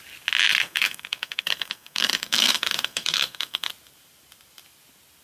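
Clear plastic protective bag crinkling and rustling in several bursts as it is pulled off a router, stopping about four seconds in.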